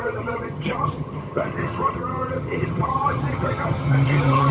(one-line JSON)
{"title": "Silverstone Circuit, Towcester, UK - british motor cycle grand prix 2019 ... moto grand prix ... q2 ...", "date": "2019-08-24 14:35:00", "description": "british motor cycle grand prix 2019 ... moto grand prix qualifying two ... and commentary ... copse corner ... lavalier mics clipped to sandwich box ...", "latitude": "52.08", "longitude": "-1.01", "altitude": "158", "timezone": "Europe/London"}